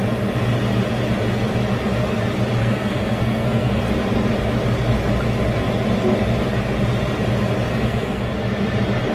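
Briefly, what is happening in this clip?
Steady low hum of a kitchen range hood fan over a gas stove.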